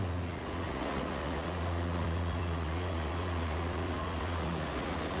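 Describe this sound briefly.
Steady vehicle noise.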